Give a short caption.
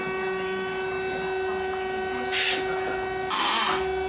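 Steady electrical hum with several fixed tones, with a few short harsh noisy bursts on top.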